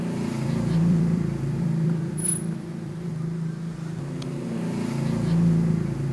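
A man snoring loudly: a low, rattling drone that swells twice, with each breath.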